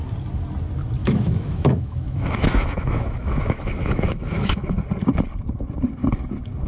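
A small outrigger boat being paddled in shallow water: irregular knocks and splashes over a heavy rumble of wind and handling noise on the camera. The rumble briefly drops away near the end.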